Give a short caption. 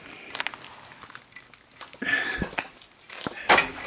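Irregular scraping, crunching and rustling of a person crawling over a gritty concrete floor, about half a dozen louder scuffs with quieter gaps between.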